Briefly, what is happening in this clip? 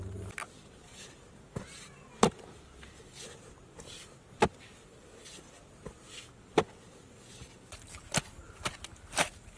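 The metal blade of a hand digging tool chopping into hard, dry earth.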